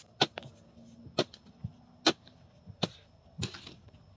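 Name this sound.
hoe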